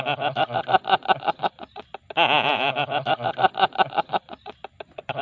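A man laughing hard in a rapid string of short, pitched bursts, with one longer, high, wavering laugh about two and a half seconds in.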